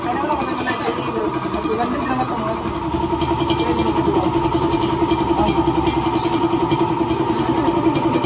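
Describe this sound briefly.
A small engine running steadily at idle, its pitch holding level with an even rapid pulse.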